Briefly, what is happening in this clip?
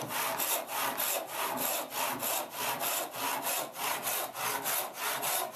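Hand rip saw resawing a pine board held upright in a vise, cutting down through the board's thickness.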